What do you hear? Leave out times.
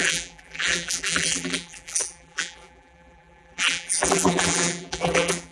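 Lever-lock pick and tension tool clicking, scraping and rattling against the levers inside the keyhole of a Eurospec 5-lever British Standard mortice deadlock, in irregular bursts of light metallic ticks.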